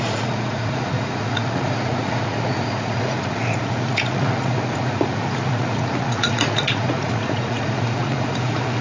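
Eating sounds: metal chopsticks picking food out of an earthenware pot of stew and off dishes, with a few sharp, light clicks scattered through and faint wet sounds of broth. A steady low hum sits underneath.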